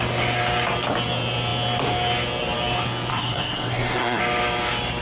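Corded electric hair clippers buzzing with a steady hum as they shave close over a head of short hair. A few sharp clicks sound over the hum, the loudest about two seconds in.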